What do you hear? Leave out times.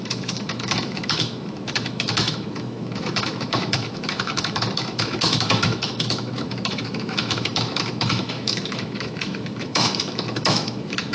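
Typing on a computer keyboard: irregular runs of keystrokes with short pauses and a few sharper single key taps.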